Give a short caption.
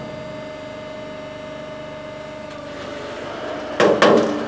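Hydraulic press running with a steady hum while it squeezes a stack of paper frozen in liquid nitrogen.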